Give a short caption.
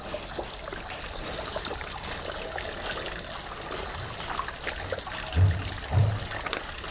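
Hands mixing a watery cattle feed mash of corn, concentrate and soybean in a plastic tub, with a steady trickling, sloshing water sound and small wet squelches.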